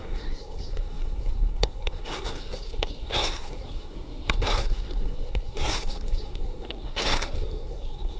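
Ferrocerium rod struck with the back of a knife blade, sharp scraping strokes throwing sparks to light feather sticks. A few light scrapes come first, then five strong strokes a little over a second apart.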